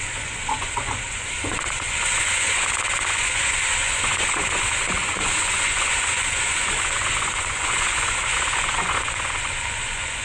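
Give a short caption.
Ground spice paste frying in hot oil in a granite-coated wok, sizzling and hissing while a wooden spatula stirs and scrapes it around the pan.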